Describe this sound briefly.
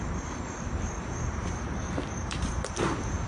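Insects trilling in an even, pulsing high pitch, over a steady low rumble.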